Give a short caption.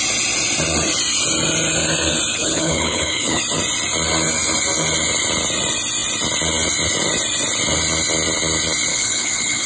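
Laser cleaner ablating the surface of a cast iron skillet.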